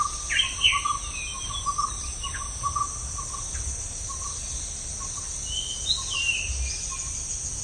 Jungle ambience. Nagarhole Wildlife Sanctuary.
I recorded this sound at the Nagarhole Tiger Reserve in Karnataka, India. The sound is recorded on my iPhone 12 Pro using the Dolby On app. There are unfortunately some minor unwanted sounds in the recording caused by things like someone moving in their seat. But it’s a nice ambient recording to use if you are able to edit around it. The recording was done at 7:30am.
exterior, Jungle, insects, wildlife, crickets, field-recording, ambience, birds, chirping, forest